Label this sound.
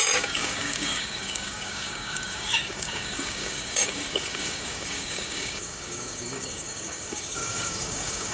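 outdoor ambience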